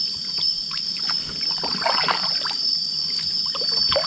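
Kayak paddle strokes in a river: the blades dip and water splashes and drips, with one stroke about two seconds in and another near the end. A steady high drone of night insects continues underneath.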